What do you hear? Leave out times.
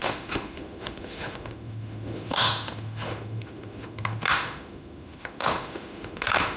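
Clear slime popping and clicking as hands press and stretch it, with air pockets snapping. About ten sharp pops come at irregular intervals.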